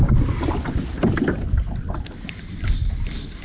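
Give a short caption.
Water sloshing against the plastic hull of a Vanhunks Sauger 12-foot fishing kayak.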